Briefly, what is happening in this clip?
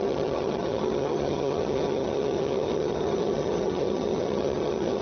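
A foundry furnace running with a steady roar and a constant hum.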